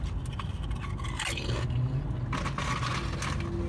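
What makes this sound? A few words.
chip bag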